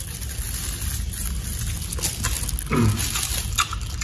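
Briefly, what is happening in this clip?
A person eating chicken feet with a plastic-gloved hand.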